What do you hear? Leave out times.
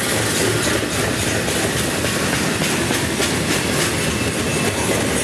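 Rack-sided freight cars loaded with railroad ties rolling steadily past at close range, wheels clacking rhythmically over the rail joints.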